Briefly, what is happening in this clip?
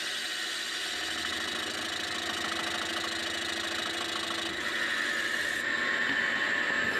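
CNC mill boring a cylinder bore in an aluminium Lotus 910 engine block.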